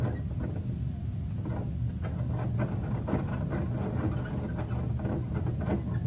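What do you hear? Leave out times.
Small plastic clicks and rattles from hands working the parts of a Bruder toy garbage truck, over a steady low hum.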